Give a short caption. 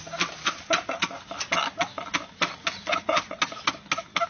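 Two men laughing hard in quick short bursts, with wheezy, gasping breaths between them.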